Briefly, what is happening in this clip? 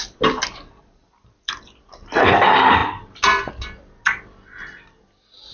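Two people eating rice and fish curry by hand from steel platters: chewing and other mouth noises.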